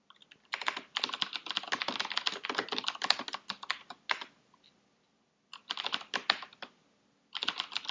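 Computer keyboard typing in three quick runs of keystrokes separated by short pauses.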